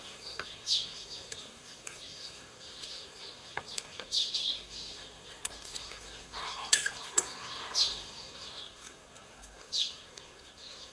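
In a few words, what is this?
fork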